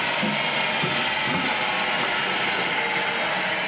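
Belt-driven 10-inch cast-iron pedestal grinder with a 1 hp three-phase motor fed by a VFD, running steadily with its covers off.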